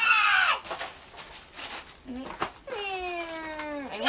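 Two high-pitched cries: a loud squeal at the start that falls away within the first second, then, after a pause, a long smooth cry that slides slowly down in pitch near the end.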